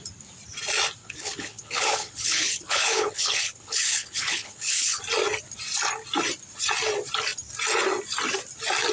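Cow being milked by hand into a metal bucket: alternating squirts of milk hitting the pail in a steady rhythm, about two a second, stronger from about half a second in.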